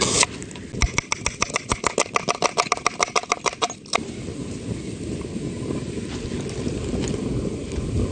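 Kitchen knife slicing a red onion on a wooden chopping board: a quick, even run of chops, about seven a second for some three seconds, stopping abruptly. After that comes a steady low background noise.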